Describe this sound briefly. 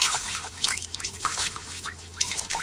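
Water splashing and dripping.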